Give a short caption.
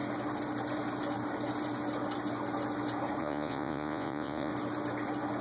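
Steady, even background hiss with a faint constant low hum, unchanging throughout; no distinct event stands out.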